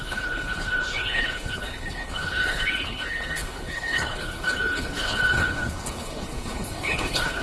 Xinpu Station, Banqiao District - walking into the MRT station
walking into the MRT station
Please turn up the volume a little. Binaural recordings, Sony PCM D100+ Soundman OKM II